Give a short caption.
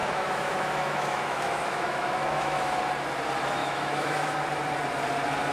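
John Deere tractor engine running steadily under load while pushing chopped grass across a silage clamp with a front-mounted push rake.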